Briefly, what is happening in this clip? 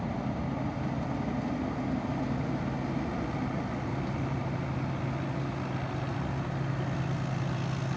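Rice combine harvester's diesel engine running steadily under load as the machine cuts and threshes the crop.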